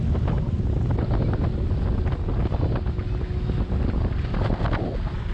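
Heavy wind buffeting the microphone on a small motorboat running at speed, over the steady hum of the boat's motor and the rush of water along the hull.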